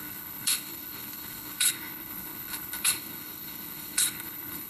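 Six-digit electromechanical counter of a vintage aircraft fatigue consumption indicator clicking as it steps on each input pulse: four sharp clicks a little over a second apart. The drive voltage is now high enough for it to count.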